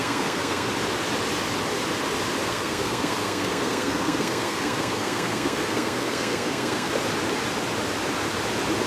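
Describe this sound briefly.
Steady rushing of a waterfall and stream, an even hiss of moving water.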